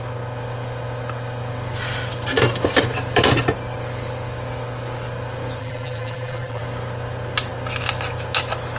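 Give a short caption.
A Wi-Fi booster's circuit board and plastic housing being handled: scattered clicks, taps and light knocks of the board and small parts against the plastic case.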